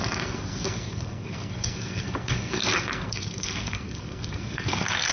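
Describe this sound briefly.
Rubber-gloved hands squeezing and kneading cut-up sponge pieces in a thick wet paste of Comet cleanser and Pine-Sol: irregular squishing and crackling.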